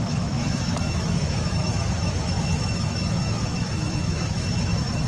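Steady low rumble of outdoor background noise with a faint, steady high-pitched tone above it; no distinct events.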